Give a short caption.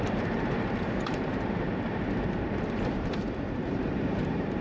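Steady engine and road noise of a vehicle driving at an even speed.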